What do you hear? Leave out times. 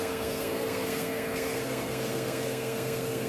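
V8 race boat engines at speed, heard from on board. First comes a steady high-revving drone.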